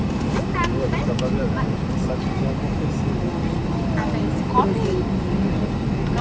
Galeão, Rio de Janeiro, Brazil - No avião, indo para Fortaleza
Dentro do avião no aeroporto Galeão no Rio de Janeiro, aguardando o vôo para Fortaleza.
19 June 2012